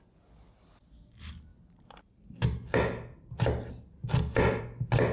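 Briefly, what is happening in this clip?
Chef's knife cutting raw carrot into thin matchsticks on a wooden cutting board.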